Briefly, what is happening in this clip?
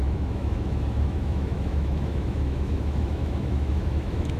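Steady low road rumble inside the cabin of a 2017 Ford Explorer driving on a wet highway in the rain: tyres on the wet road and engine noise.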